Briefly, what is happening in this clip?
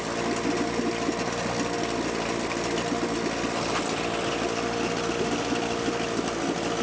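1988 Sears Gamefisher (Force/Chrysler) 9.9 hp two-stroke twin outboard running steadily in a test tub, its propeller churning the water, with a freshly fitted water-pump impeller.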